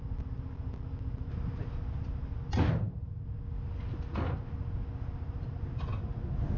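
Three sharp metal clunks, about three and a half, five and nearly six seconds in, as a portable hydraulic hose crimping press is handled and set up on a wooden block, over a steady low machine hum.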